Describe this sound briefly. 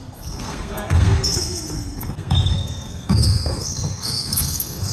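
Basketball bouncing on a hardwood gym floor during play, repeated knocks ringing in a large hall, with players' voices calling out now and then.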